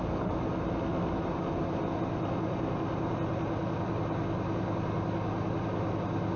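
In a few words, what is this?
truck engine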